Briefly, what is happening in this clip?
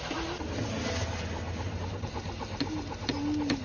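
Car engine running at a steady idle.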